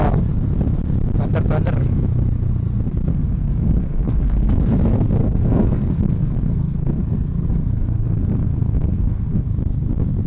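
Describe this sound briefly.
Loud wind rush on the microphone of a camera riding on a moving motorcycle, over the motorcycle's engine and road noise.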